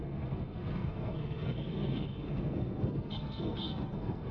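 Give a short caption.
Steady car engine and road rumble heard from inside a moving car in city traffic.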